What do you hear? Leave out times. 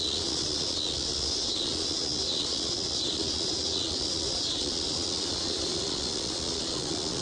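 Insects calling.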